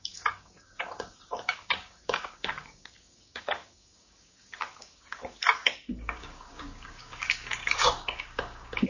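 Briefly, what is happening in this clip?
Close-up slurping and sucking of Inaco mini jelly off a plastic rice paddle, in quick wet bursts and clicks, with a few longer slurps. Now and then the paddle clinks against the glass dish.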